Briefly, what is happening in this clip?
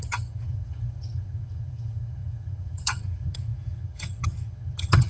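Computer mouse clicking, a few separate sharp clicks.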